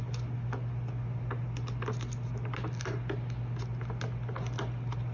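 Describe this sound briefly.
Fingernails picking and tapping at the foil seal on a plastic slime tub.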